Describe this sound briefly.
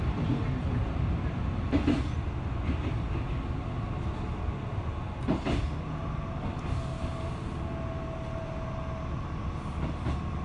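A two-car Tobu Kameido Line electric train running, heard from just behind the driver's cab.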